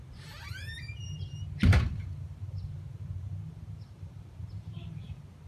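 A front door swung shut, closing with one sharp knock about one and a half seconds in, after a brief squeak.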